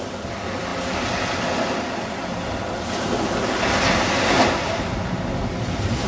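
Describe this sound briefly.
Sea waves washing, mixed with wind buffeting the microphone.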